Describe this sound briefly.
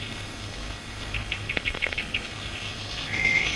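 Scattered short animal calls and chirps over the steady hiss and hum of an old film soundtrack.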